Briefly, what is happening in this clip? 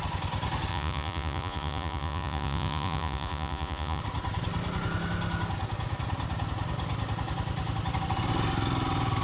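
Royal Enfield Himalayan's 411 cc single-cylinder engine running steadily as the bike is ridden along a rocky dirt trail, heard from on the bike itself.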